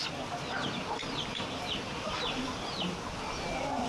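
A string of short, high chirps, each falling in pitch, with a few sharp clicks between them.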